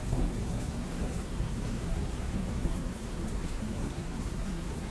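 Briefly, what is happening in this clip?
Thunderstorm: steady heavy rain with rolling thunder.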